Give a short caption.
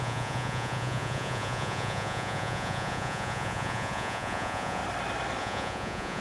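Big diesel truck engine running steadily close by with a deep drone.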